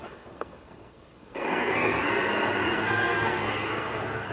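Electric kitchen blender switching on about one and a half seconds in and running steadily, its motor whine rising briefly as it spins up, as it blends tofu, pineapple, milk and honey into a drink. A few light clicks come before it starts.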